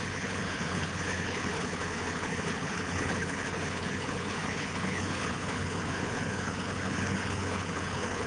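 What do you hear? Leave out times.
Diesel engines of a Caterpillar D10T push dozer and a Caterpillar 651B wheel tractor-scraper running steadily under load as the dozer push-loads the scraper.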